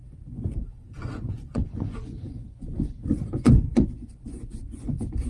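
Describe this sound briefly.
Screwdriver driving small screws into the plastic overhead map-light console of a Honda Pilot: scattered clicks and knocks of metal on plastic.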